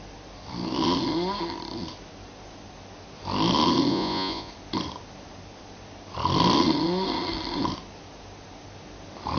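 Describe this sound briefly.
Steady, rhythmic snoring by a sleeper.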